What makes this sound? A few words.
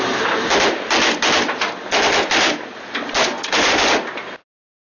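gunfire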